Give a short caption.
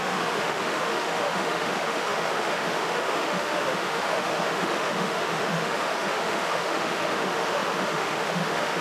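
Water rushing through a sewer: a steady, unbroken rush with little deep rumble.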